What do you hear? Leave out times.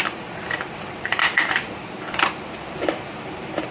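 Close-up crunching of a slate pencil being bitten and chewed.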